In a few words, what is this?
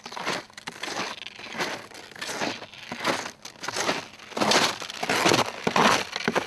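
snowshoe footsteps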